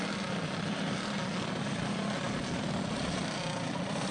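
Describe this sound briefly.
Several go-kart engines running together on a dirt track, a steady engine drone with no pauses.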